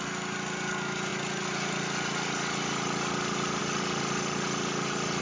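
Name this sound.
machinery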